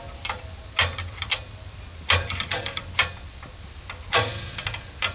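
Scattered sharp metal clicks and taps of a wrench working the thermocouple nut loose on a gas valve, coming in small irregular clusters, the loudest about two and a half seconds in.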